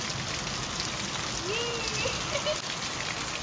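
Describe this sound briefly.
Heavy rain falling steadily on a grassy garden and potted plants.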